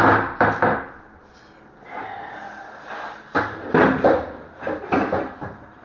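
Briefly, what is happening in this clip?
Handling knocks and bumps as things are moved about close to the microphone.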